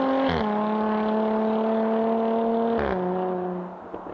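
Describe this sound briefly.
Sports car engine accelerating hard from a standstill under full throttle. Its pitch climbs steeply.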